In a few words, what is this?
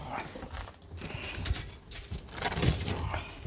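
handling noise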